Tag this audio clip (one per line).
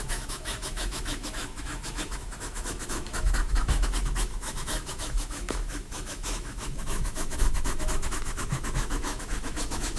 drawing
pen
writing